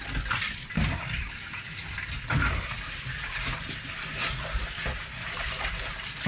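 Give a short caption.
Kitchen tap running into a stainless steel sink while a bowl is rinsed and scrubbed by hand, with knocks of the bowl against the sink.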